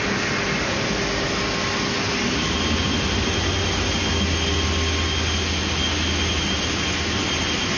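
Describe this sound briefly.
HOMAG SAWTEQ B-300 panel dividing saw running: a loud, steady machine noise with a low hum that comes and goes.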